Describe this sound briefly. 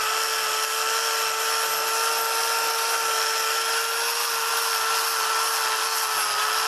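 Angle grinder with a 4-inch grinding pad running continuously with a steady high whine as it grinds a hollow into a clamped block of timber; the pitch shifts slightly now and then as the pad works the wood.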